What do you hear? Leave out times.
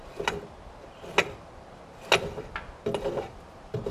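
Sharp metallic clinks of hand work at the steel track of a Norwood LM29 band sawmill.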